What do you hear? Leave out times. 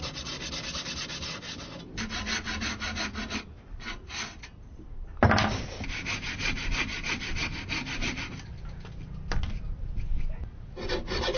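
Thin-bladed wooden frame saw cutting by hand through a hardwood beam: a steady rasp of rapid back-and-forth strokes, broken by a few short pauses.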